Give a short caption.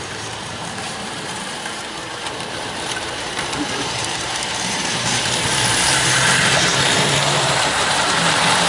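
Model train running on its track.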